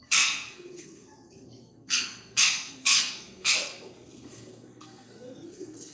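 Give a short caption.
Rose-ringed parakeets giving loud, harsh screeches.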